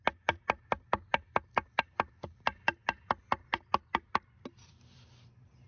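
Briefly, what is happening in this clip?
Knife chopping fresh herbs on a wooden cutting board.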